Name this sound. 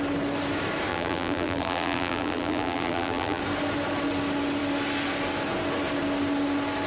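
machinery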